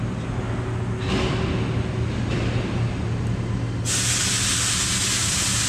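A single-cylinder diesel forklift engine running steadily with a low hum, and about four seconds in a loud hiss starts suddenly and keeps going.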